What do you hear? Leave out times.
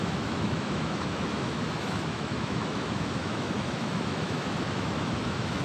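Steady, unbroken rush of river water pouring through the open gates of a barrage.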